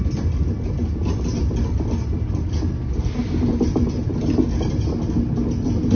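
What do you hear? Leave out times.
Passenger train coaches rolling past along the platform.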